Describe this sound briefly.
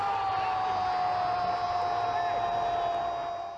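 Football TV broadcast audio: a commentator calling the play over steady stadium background noise.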